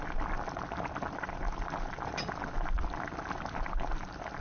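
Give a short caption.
Shakkar pare dough pieces deep-frying in hot oil in a kadhai: a steady bubbling sizzle with many small crackles.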